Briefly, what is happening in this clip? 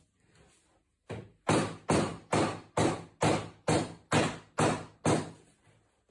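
Mallet blows on the oak back rail of a Victorian desk chair, driving it down onto freshly glued spindle joints.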